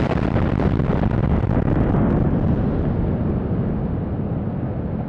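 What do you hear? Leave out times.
Reinforced-concrete power-station cooling towers collapsing in a demolition blowdown.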